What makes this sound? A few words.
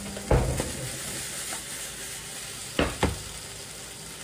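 frying food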